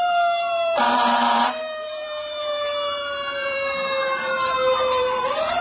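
Fire engine passing with its sirens on: a lower siren tone slowly falls, then rises again about five and a half seconds in, under a higher siren wailing up and down. A loud air horn blast sounds about a second in and is the loudest sound.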